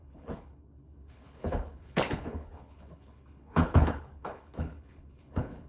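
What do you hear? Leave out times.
Hard plastic parts of an infant car seat being handled and fitted together: a run of irregular knocks, clunks and scraping.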